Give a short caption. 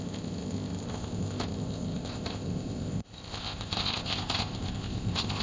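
Die-cast metal model bus pushed by hand over rough concrete: its small wheels roll with a gritty rattle and scattered clicks. The sound breaks off briefly several times.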